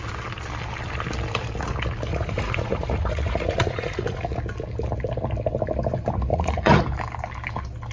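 Hot curdled milk poured from a pot through a stainless steel mesh sieve into a bowl: the whey splashes and trickles through the mesh as the curds are strained out. A single sharp knock comes about seven seconds in, followed by lighter dripping.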